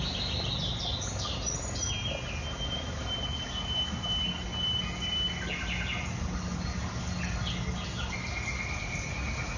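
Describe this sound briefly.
Several small birds chirping and trilling in scattered calls.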